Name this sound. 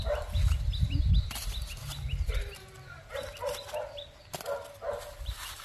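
animal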